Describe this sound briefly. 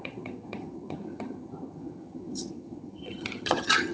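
Raw fish pieces being mixed with turmeric by hand in a stainless-steel bowl: fish and fingers knock and scrape against the metal in repeated clicks, with the bowl ringing faintly.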